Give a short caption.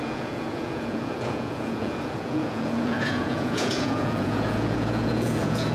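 Sanriku Railway diesel railcar pulling away from a station. The engine hums steadily.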